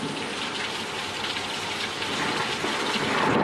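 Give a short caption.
Heavy rain falling steadily, with several rolls of thunder rumbling through it.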